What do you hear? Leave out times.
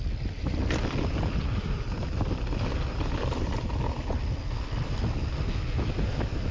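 Wind rushing over a GoPro's microphone together with tyre roar on a dirt and gravel trail as a mountain bike descends at speed, with occasional knocks from bumps.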